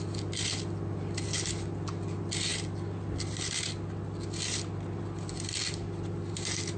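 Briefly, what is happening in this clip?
A carrot being twisted through a handheld spiralizer.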